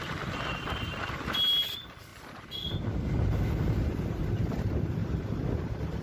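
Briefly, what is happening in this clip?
Moving bus heard from inside: steady engine and road rumble.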